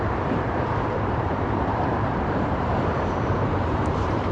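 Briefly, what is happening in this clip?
Steady rush of fast river current.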